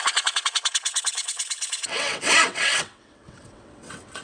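A handsaw cutting through plywood in quick, even strokes, the final strokes of the cut. The sawing stops about two seconds in, followed by a brief rough scraping noise as the cut finishes, then near quiet.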